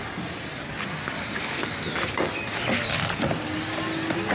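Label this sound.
goat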